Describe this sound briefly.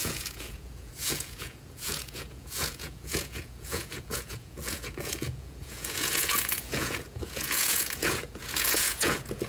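Red iceberg slime.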